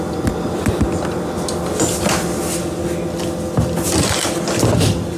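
Scattered sharp knocks and clatters of things being handled in a kitchen, about eight over several seconds, the loudest at the very start and around three and a half to four and a half seconds in.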